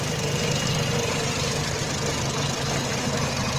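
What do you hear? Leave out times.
Renault Megane Mk1 16-valve four-cylinder petrol engine idling hot with a very rough idle, the engine shaking. There are no fault codes, and the short-term fuel trim sits far negative, around −50 to −80%.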